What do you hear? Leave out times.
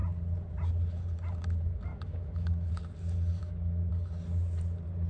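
Tramcar of Llandudno's cable-hauled Great Orme Tramway running along its track, heard from on board: a steady low rumble that swells and eases, with scattered light clicks and rattles.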